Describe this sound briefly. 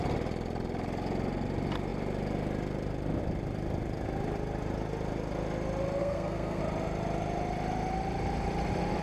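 A 9 hp rental go-kart's engine heard onboard, running loud as the kart pulls away and drives the track. Its pitch climbs in one long sweep as it gathers speed.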